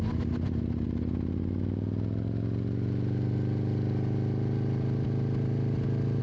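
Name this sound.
motorcycle engine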